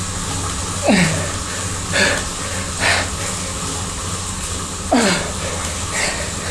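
A man breathing hard in loud forced exhales while sprinting at low cadence in a heavy gear on a Tacx indoor trainer. There are about five exhales, two of them voiced as short falling grunts. A steady low hum from the trainer runs underneath, and there is a sharp click near the end.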